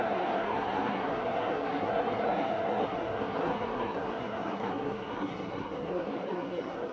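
Kobe Municipal Subway 1000 series train with a Hitachi GTO inverter running, heard from inside the car: a steady rumble of wheels on rail with a whine from the traction equipment that slowly falls in pitch as the train slows.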